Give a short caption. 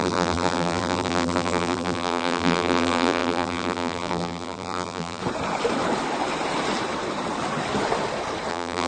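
Sea waves surging and breaking against rocks.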